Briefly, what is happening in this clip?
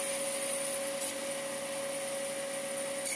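La Minerva electric meat band saw running with a steady whine, its blade cutting through mutton ribs and bone in many short, irregular cuts as pieces are fed through.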